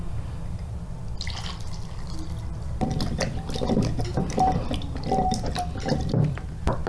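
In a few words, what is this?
puppy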